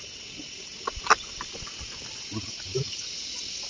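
Insects chirring steadily in the background, with a few light taps and knocks from handling the wood, the sharpest about a second in.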